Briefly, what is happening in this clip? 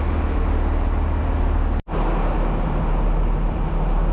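Class 166 diesel multiple unit's engines running with a steady low drone.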